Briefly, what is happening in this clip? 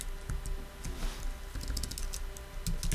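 Computer keyboard typing: scattered, irregular key clicks with short pauses between them.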